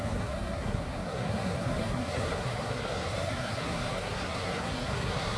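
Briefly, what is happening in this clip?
Claas Lexion 580 TT combine harvester running steadily as it cuts oats, slowly getting a little louder as it comes closer, with wind rumbling on the microphone.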